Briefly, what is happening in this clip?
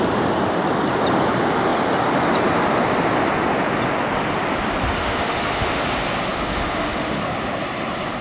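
Ocean surf washing up a sandy beach.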